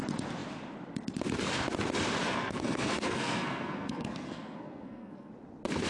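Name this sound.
fireworks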